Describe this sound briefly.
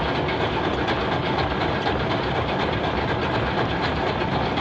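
Fishing boat's engine running steadily, a dense, even drone with no change in speed.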